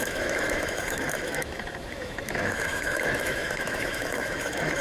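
Spinning reel being cranked steadily while reeling in a hooked channel catfish: a light whir of the reel's gears with faint ticking. It stops briefly a little under two seconds in, then starts again.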